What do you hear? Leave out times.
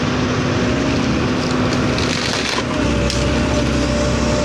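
Liebherr 900 Litronic excavator's diesel engine running steadily, its pitch shifting a few times as the boom works.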